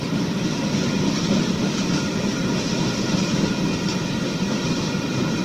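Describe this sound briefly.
A Union Pacific freight train's hopper cars rolling past.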